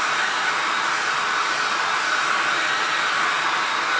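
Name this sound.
hair dryer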